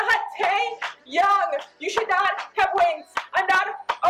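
A woman's excited wordless vocalizing: loud, rapid squeals and yells in short bursts, several a second, with wavering pitch.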